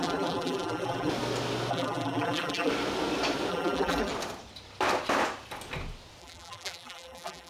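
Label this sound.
garage door opener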